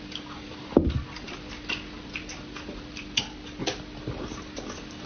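Eating noodles at a table: a slurp about a second in, then chewing and scattered small clicks and taps of chopsticks and bowls, over a faint steady hum.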